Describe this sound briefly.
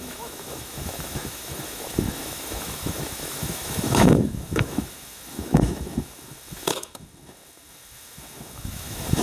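Paintball pistol fire: single sharp cracks.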